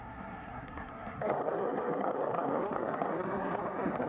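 Skateboard wheels rolling over stone paving close to the microphone: a steady rolling noise that starts suddenly about one and a half seconds in. Before it there is only quieter outdoor background with a low rumble.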